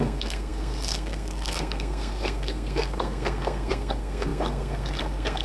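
A person chewing a mouthful of salmon sushi roll close to the microphone: irregular soft clicks and small crunches of teeth and mouth.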